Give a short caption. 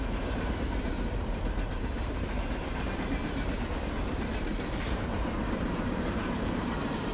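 Freight train cars rolling past at speed.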